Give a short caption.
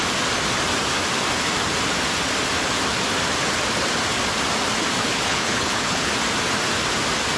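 Small waterfall's water rushing steadily over rocks, a loud even hiss.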